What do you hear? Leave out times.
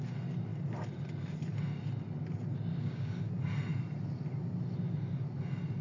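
Steady low rumble of a car's engine and tyres heard from inside the cabin in slow traffic, with engines of passing vehicles and motorcycles rising and fading.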